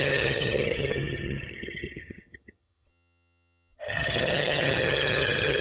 Monster Moan Groan Growl 2
beast, beasts, creature, creatures, creepy, dnd, dragon, dragons, dungeons, dungeonsanddragons, fantasy, growl, growls, horror, monster, noises, podcast, processed, rpg, scary, scifi